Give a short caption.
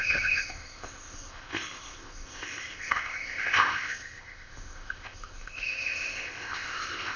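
Night chorus of insects and frogs: a steady high-pitched insect tone with repeated pulsing trills coming and going.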